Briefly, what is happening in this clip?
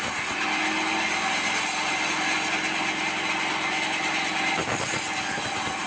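A vertical band sawmill running and ripping a slab of hard tropical timber lengthwise: a steady machine drone with a few sharp knocks.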